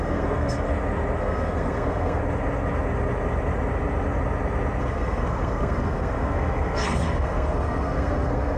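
EMD GP38-2 diesel-electric locomotive's 16-cylinder two-stroke engine running at low throttle as the locomotive pulls slowly forward, a steady low rumble. One brief sharp sound about six and a half seconds in.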